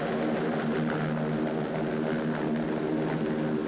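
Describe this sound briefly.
Hovercraft (air cushion vehicle) engine and propeller running in a steady, loud drone.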